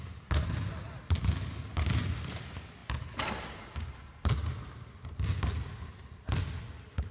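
Basketball bouncing on a hardwood gym floor: sharp thuds at an uneven pace, about once a second, each followed by a short echo from the hall.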